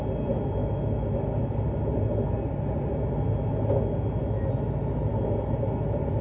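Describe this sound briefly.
JR East E259 series Narita Express electric train running at speed: a steady rumble of the wheels on the rails.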